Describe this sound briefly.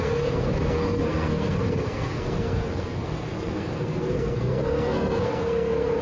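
Motorboat engine running.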